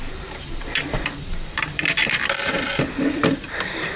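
A coin rattling and jingling through a Lego candy machine's plastic mechanism: a few sharp clicks of Lego parts, then a dense metallic rattle just past the middle, and a last click near the end.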